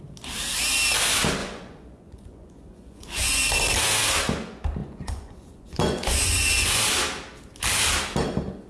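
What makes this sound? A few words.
cordless drill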